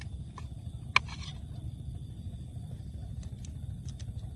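Light clicks and taps of a metal slotted spoon spreading cooked chicken pieces onto a paratha, with one sharp click about a second in, over a steady low background rumble.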